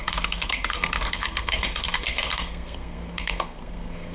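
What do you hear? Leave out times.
Fast touch-typing on a Tofu 60 mechanical keyboard with a brass plate, lubed and filmed Everglide Dark Jade switches and PBT OEM-profile blank keycaps: a dense, quick run of keystrokes.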